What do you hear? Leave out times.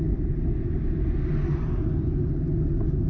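Steady low wind rumble buffeting a bicycle-mounted action camera's microphone while riding at about 25 km/h. The tyre hiss of passing cars swells and fades a few times.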